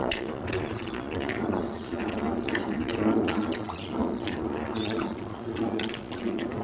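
A group of Asian small-clawed otters splashing and sloshing in shallow water at the pond's rocky edge, with many short, sharp high chirps and clicks scattered throughout.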